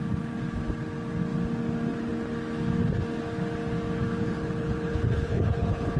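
A steady machine hum holding several fixed tones, over a faint even hiss of rain and running water. Low rumbles of wind on the microphone come about two and a half seconds in and again through the last few seconds.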